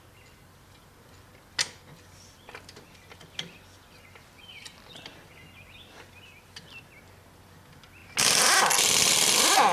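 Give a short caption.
Pneumatic impact wrench run on a forklift wheel's lug nuts in several short, loud bursts.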